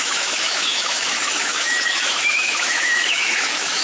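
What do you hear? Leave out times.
Steady rushing of a flowing stream, an even water ambience laid over the picture, with now and then a short faint high chirp.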